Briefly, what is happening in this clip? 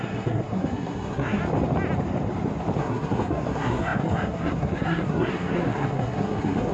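Steady rumble of a moving vehicle, with wind buffeting the microphone.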